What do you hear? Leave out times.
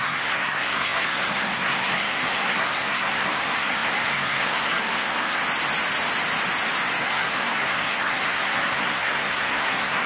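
A large audience applauding: a dense, even clatter of many hands clapping that starts suddenly and holds steady for nearly half a minute.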